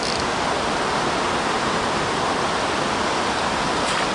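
Steady rush of flowing creek water, running at an even level, with one faint click about three and a half seconds in.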